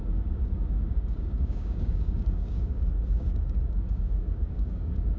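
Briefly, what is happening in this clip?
Steady low rumble of a car being driven, heard from inside the moving car.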